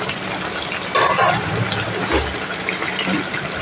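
Malpua batter deep-frying in hot refined (white) oil in a kadai, a steady sizzle. Two short knocks about a second in.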